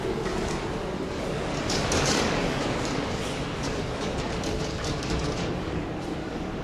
former AEG hall, Muggenhof/Nürnberg
wind blowing plastic and windows at the former AEG factory in Nürnberg